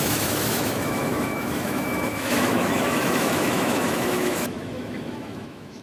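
Newspaper printing press running: a loud, steady mechanical noise with a low hum, which thins out about four and a half seconds in and fades away near the end.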